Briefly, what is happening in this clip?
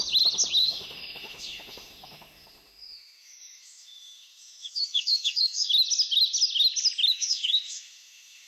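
Birds chirping in short bursts over a steady clip-clop of horse hooves.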